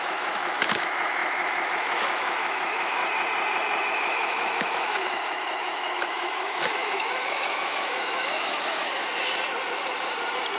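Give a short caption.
Creek water running and splashing around a 1/14-scale six-track electric RC semi truck as it drives.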